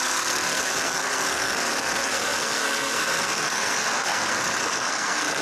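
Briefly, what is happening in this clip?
Go-kart engine running hard while lapping, its revs rising and falling through the corners, under a heavy rush of wind on the onboard microphone.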